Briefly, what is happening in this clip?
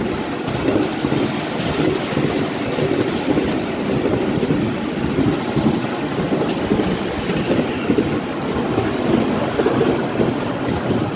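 Ride-on miniature railway train running along the track, heard from on board: a continuous rumble and rattle of the wheels on the rails.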